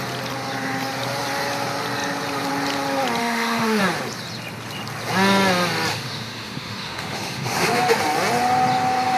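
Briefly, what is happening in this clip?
Electric motor and propeller of a radio-controlled model boat whining steadily at speed.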